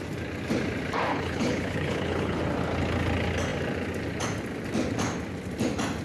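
Liquid oxygen tanker truck's engine running steadily at idle during unloading, a constant low hum with a noisy haze over it. Irregular sharp clicks sound through it, about one a second.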